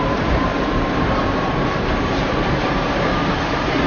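Tram running, heard from inside the car: a steady rumble of wheels on rails with a thin electric motor whine that rises slowly in pitch.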